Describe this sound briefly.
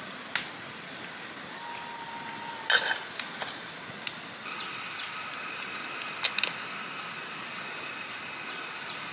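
Insects chirring.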